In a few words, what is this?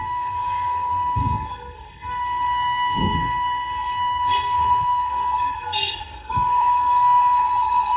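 train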